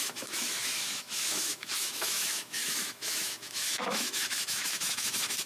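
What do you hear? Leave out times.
A tissue rubbed firmly over freshly glued paper to press it flat onto card.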